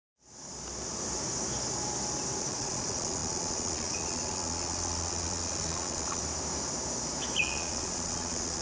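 Steady high-pitched insect chorus with a low hum beneath it, fading in during the first second; a short bright chirp stands out a little before the end.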